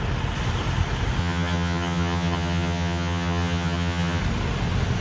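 Idling dump-truck engines: a steady low rumble that holds even throughout.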